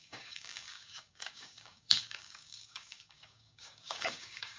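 Clear plastic protective film on a diamond painting canvas crinkling and crackling as it is handled and peeled back from the glued surface, with a sharp crackle about two seconds in.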